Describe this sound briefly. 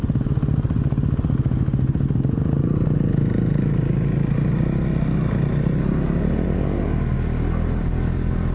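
Motorcycle engine running under way, with wind and road noise.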